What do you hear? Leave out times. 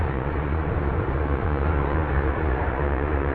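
Airbus A350-900's Rolls-Royce Trent XWB jet engines on landing: a steady jet roar that grows louder as the airliner touches down and rolls out.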